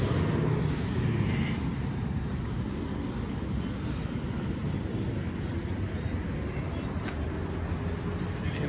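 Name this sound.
car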